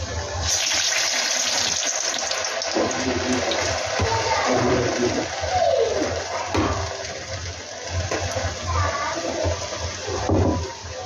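Urad dal vadas deep-frying in hot oil in an aluminium kadai: a loud burst of sizzling about half a second in, as fresh batter goes into the oil, settling into steady bubbling hiss. A few light knocks come later, the loudest near the end.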